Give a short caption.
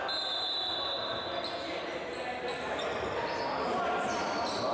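Futsal game sounds in a large sports hall: the ball being kicked and bouncing on the wooden floor, with players' voices calling out, all echoing in the hall.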